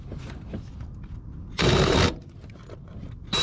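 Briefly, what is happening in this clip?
Cordless drill run in short bursts.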